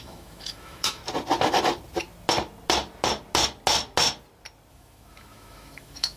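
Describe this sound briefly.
Light metal taps with a screwdriver on the scroll of a Warco WM180 mini lathe's three-jaw chuck, driving the tight-fitting scroll out of the chuck body.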